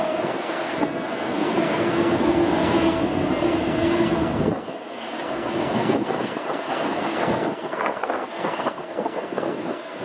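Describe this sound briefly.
Intermodal container freight train rolling past: a steady rumble of steel wheels on rail with a running hum and repeated clicks over the rail joints.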